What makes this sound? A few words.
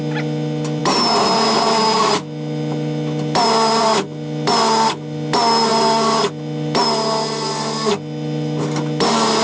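air shear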